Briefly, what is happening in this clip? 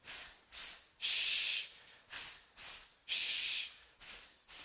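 Voices hissing in rhythm.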